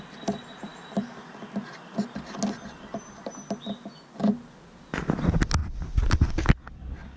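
Fingers kneading and pressing soft duct seal putty around a metal conduit fitting close to the microphone: a run of small clicks, taps and squishes. About five and a half seconds in, a louder second or so of low rumbling and knocks comes from hands handling the microphone.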